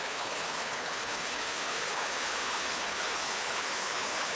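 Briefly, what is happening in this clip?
FAW JH6 tractor-trailer rolling slowly past close by: a steady rushing noise of engine and tyres.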